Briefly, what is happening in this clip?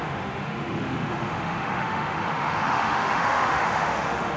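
BNSF diesel locomotives at the head of an approaching freight train, a steady low engine rumble that fills in as the train nears.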